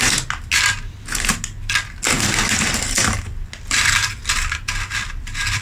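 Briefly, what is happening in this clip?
Foil snack bag crinkling as tortilla chips are poured out of it into a plastic plate, the chips rustling and clattering.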